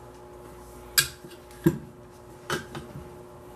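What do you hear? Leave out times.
Metal parts of an AR-15 pistol clicking and clanking as the receivers are handled and wiped down with a rag: scattered light clicks.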